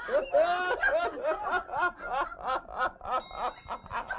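A man laughing hard in a long run of rhythmic 'ha-ha-ha' bursts, about three a second.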